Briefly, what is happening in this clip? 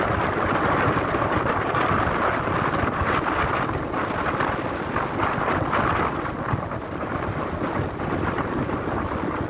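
Wind buffeting the microphone.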